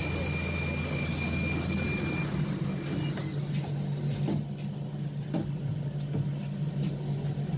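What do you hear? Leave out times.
Cabin noise inside a KAMAZ-6282 electric bus: a steady low hum.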